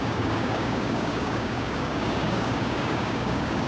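Steady, even outdoor background rush with an unsteady low rumble underneath and no distinct events.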